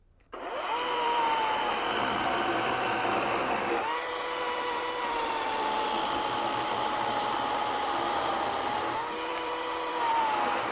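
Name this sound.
chainsaw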